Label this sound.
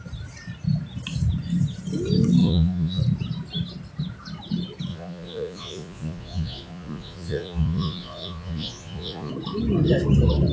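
bird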